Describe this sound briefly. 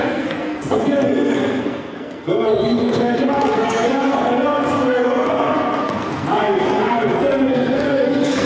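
Basketballs dribbled on a hardwood gym floor, repeated sharp bounces, amid voices in a large echoing gym.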